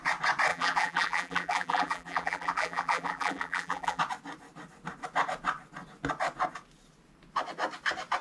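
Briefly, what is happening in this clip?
Wooden stylus scratching the black coating off a scratch-art page.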